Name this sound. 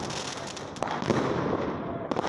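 fireworks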